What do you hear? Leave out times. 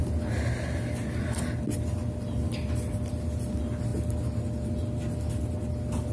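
Ballpoint pen writing on notebook paper: faint scratching strokes and small ticks.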